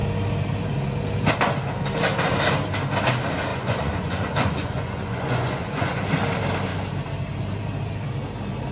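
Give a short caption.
Hitachi EX200 hydraulic excavator's diesel engine running steadily under working load, with a high hydraulic whine that rises and falls as the boom and bucket move.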